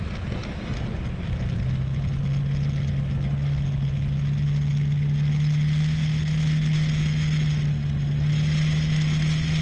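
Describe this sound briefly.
ATV engine running steadily while riding over sand, with wind rushing over the microphone.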